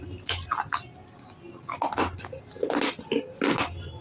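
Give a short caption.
Close-up crunching and chewing of brittle red shale clay chips coated in wet paste: a string of sharp, irregular crunches with short pauses between bites.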